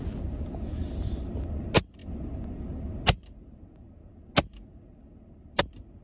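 EDgun Leshiy 2 PCP air rifle fired four times, about one and a quarter seconds apart, each a short sharp crack. A low background rumble drops away after the second shot.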